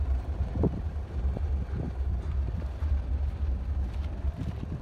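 Wind blowing across a phone microphone: a constant low rumble with uneven gusts flaring through it.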